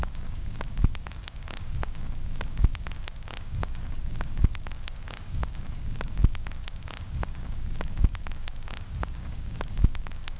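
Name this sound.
hum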